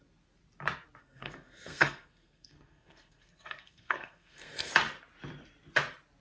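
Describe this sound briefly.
Oysters being eaten off the half shell with wooden chopsticks: a string of short clicks, scrapes and mouth sounds.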